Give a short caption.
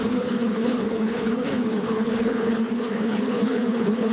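Bees buzzing steadily, a continuous low hum whose pitch wavers slightly.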